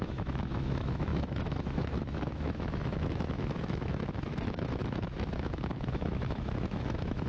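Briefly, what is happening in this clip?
BMW R1250 RT's boxer twin engine running steadily under way at speed, mixed with heavy wind rush over the microphone.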